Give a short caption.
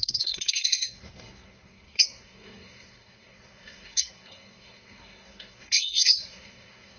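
A flock of lovebirds chattering: loud bursts of high shrill chirps and shrieks.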